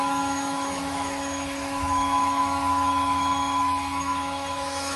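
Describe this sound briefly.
Handheld cordless leaf blower running with a steady high whine, getting louder and quieter as it is swung around.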